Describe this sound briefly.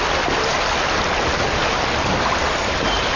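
Steady rushing of a rocky stream, an even watery hiss with no distinct events.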